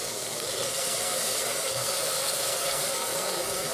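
Chopped tomatoes, onions and ginger-garlic paste sizzling steadily in hot oil in a pressure cooker pan.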